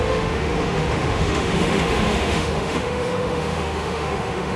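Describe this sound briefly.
Bobcat S250 skid steer's Kubota V3300 four-cylinder turbo diesel running steadily as the loader drives across gravel.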